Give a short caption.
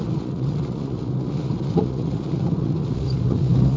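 Heavy rain on the roof and windscreen of a Renault Zoe electric car on a wet road, heard inside the cabin.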